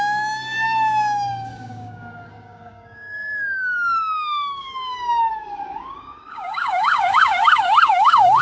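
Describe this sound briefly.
Emergency vehicle sirens passing, switching between a slow rising-and-falling wail and a fast yelp.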